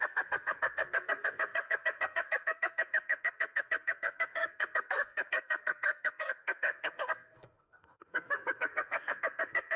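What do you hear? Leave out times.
Chukar partridge calling.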